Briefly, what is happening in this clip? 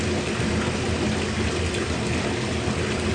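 Water from the tap pouring into a fiberglass bathtub as it fills: a steady, even rush of running water.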